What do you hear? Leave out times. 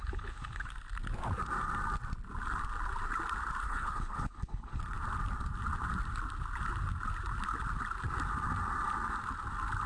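Muffled underwater noise picked up by a camera submerged in a waterproof housing.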